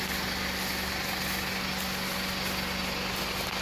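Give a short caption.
Honda CR-V's 2.0-litre petrol four-cylinder idling with a steady low hum.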